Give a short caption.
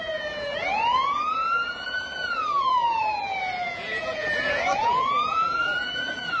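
Emergency vehicle siren in a slow wail.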